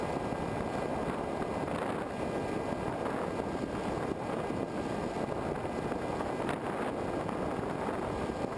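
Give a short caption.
Steady rush of air over the onboard camera of a Multiplex Easystar RC plane in flight.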